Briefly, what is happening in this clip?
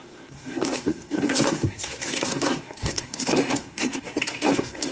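Pug puppy gnawing on a power cord and plug at a metal floor-lamp base: irregular bouts of scraping and clicking as the plastic is chewed and knocks against the metal.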